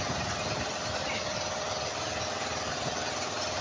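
Outrigger fishing boat's engine running steadily, with a fast low chugging.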